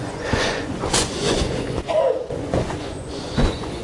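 Soft footsteps of a man walking on a dirt path and down stone steps: a few faint, uneven scuffs, with one brief short sound about two seconds in.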